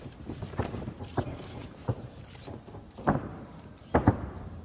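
Bodies, feet and hands of two grapplers thudding and slapping on the ring canvas: a string of sharp, irregular knocks, about seven of them.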